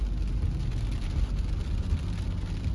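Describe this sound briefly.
Steady low rumble of a car driving on a wet road, heard from inside the cabin, with a faint hiss of rain on the windscreen.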